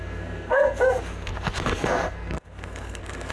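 A dog barking in short, sharp barks: once at the start and twice more about half a second in. After that comes a second of crackly rustling, as of plastic packaging being handled.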